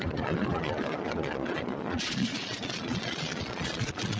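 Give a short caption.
A vehicle engine running on the move, with wind rushing on the microphone.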